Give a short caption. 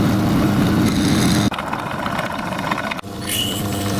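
Myford lathe running while a small brass nut is machined, with high-pitched squeals from the cut.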